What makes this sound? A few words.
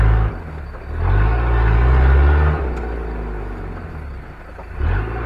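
vehicle engine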